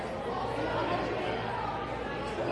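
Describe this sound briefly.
Many people talking at once in a large hall: indistinct chatter with no single voice standing out.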